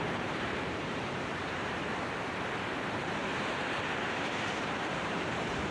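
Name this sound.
wind and surf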